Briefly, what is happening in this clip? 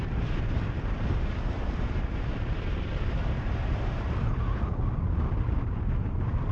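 Car driving steadily along a gravel road, heard from outside on the bonnet: wind rushing over the microphone over the low noise of the car and its tyres on gravel.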